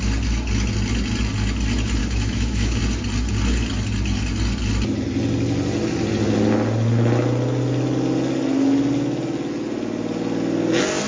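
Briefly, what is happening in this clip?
Dodge Challenger R/T's supercharged, cammed 5.7-litre Hemi V8 running in several short cut clips: a deep idle with a rhythmic, uneven beat and a few revs.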